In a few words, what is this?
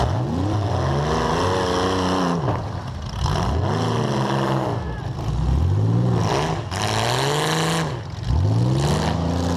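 car engine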